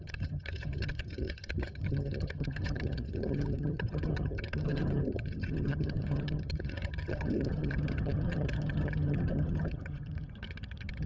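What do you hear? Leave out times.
Muffled underwater sound heard through a camera housing: a steady wash of moving water with low rumbling and gurgling, broken by many small clicks and knocks as the diver and speargun move.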